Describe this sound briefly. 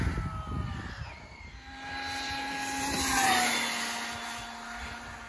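Arrma Infraction V2 RC car's brushless motor and drivetrain whining at full throttle on its 15-tooth pinion.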